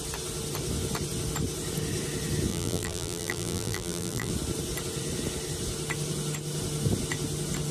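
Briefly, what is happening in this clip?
A rock saw running steadily: a constant hiss over a low hum. A few sharp clicks of stone being knapped sound now and then.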